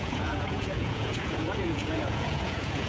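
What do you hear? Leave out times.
Busy fish-market din of background voices talking over steady traffic-like noise, with scattered sharp knocks.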